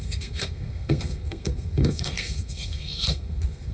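Game cards being drawn from a pile and laid down on a tabletop: a few soft slaps and slides, the sharpest about three seconds in.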